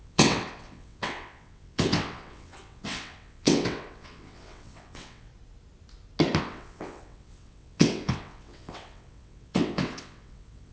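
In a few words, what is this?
tap shoes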